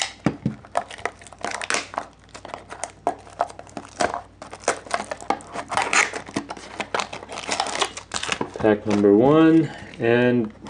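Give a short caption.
Cardboard trading-card mini boxes being handled and cut open with a knife: irregular scrapes, taps and crinkling and tearing of the wrapping.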